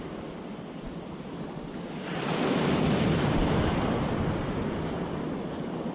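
Ocean surf washing in around the wader in the shore break. A wave rushes up about two seconds in, then slowly dies away.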